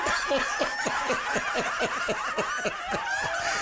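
A person laughing in a rapid run of short, falling 'ha' sounds, about five a second, which ease off near the end.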